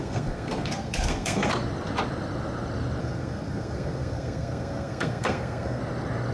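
A wooden front door being shut, closing with a sharp double click of door and latch about five seconds in. A few scuffs and knocks come around a second in, over a steady low hum.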